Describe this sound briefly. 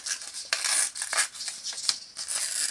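A paper pattern held on with double-sided tape being peeled off thin black fabric: repeated short rustling, tearing pulls of paper and tape, with a few sharp crackles.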